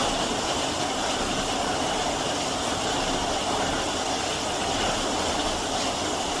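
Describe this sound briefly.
Steam train running: a steady noisy wash of train sound.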